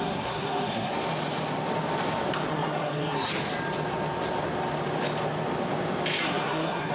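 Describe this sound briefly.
Sanyo Electric Railway electric multiple unit running along the line.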